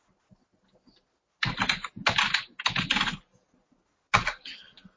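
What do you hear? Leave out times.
Typing on a computer keyboard: several bursts of quick keystrokes with short pauses between them.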